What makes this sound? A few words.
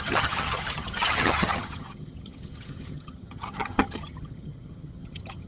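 water splashing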